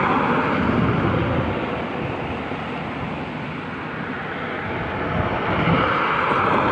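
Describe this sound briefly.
Road and wind noise from a moving car.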